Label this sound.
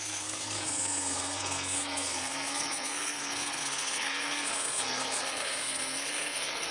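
tractor engine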